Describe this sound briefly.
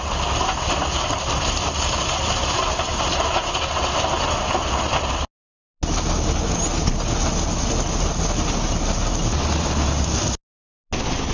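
Svedala mobile crushing and screening plant running, with its crusher, screen and conveyors working rock.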